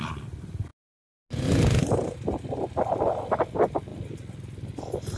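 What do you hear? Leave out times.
Motocross bikes' engines running and revving on the track, mixed with wind buffeting the microphone.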